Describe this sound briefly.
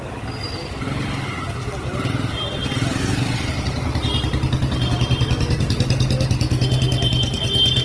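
Busy street traffic.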